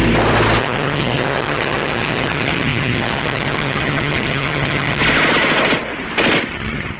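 Sustained rapid machine-gun fire with a low steady drone beneath it; it breaks off about five and a half seconds in, followed by one short burst.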